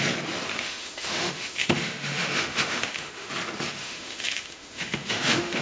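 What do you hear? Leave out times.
Wooden spoon stirring dry Coco Pops in a bowl: the puffed rice cereal crackles and rustles in irregular strokes while melted copha is poured in.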